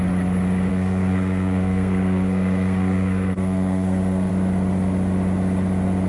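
Outrigger pump boat's inboard engine running at a steady cruising speed, a loud even drone, with water rushing past the hull. The sound drops out for an instant about three and a half seconds in.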